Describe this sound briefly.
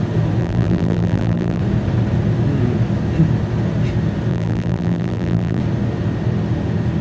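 Solaris Urbino 18 III articulated city bus heard from inside the passenger cabin: a steady low engine hum with running noise, holding level.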